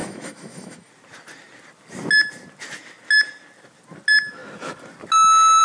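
Interval timer counting down the last seconds of a rest period: three short beeps about a second apart, then one long beep marking the start of the next interval.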